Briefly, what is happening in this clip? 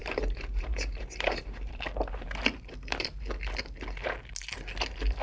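A bite into a double cheeseburger.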